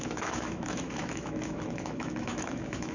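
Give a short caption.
Pink metallic foil balloon crinkling as it is handled and unfolded.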